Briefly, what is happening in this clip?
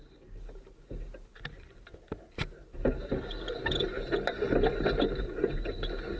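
Water rushing and slapping along a Sunfish sailboat's hull as it sails, with scattered knocks from the boat and its rigging.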